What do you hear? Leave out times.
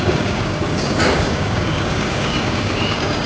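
Airbus A321 jet engines heard at a distance while the airliner taxis.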